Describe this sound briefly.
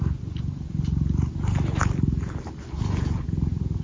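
Ginger tabby cat purring quietly and steadily as it is stroked on a lap.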